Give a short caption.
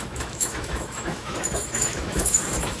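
Two dogs play-wrestling on a bed: irregular scuffling and rustling of the bedding, with low growls and whines.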